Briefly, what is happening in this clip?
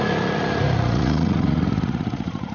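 Erayak 4500PDM inverter generator engine running steadily.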